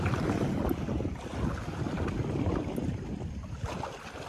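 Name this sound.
wind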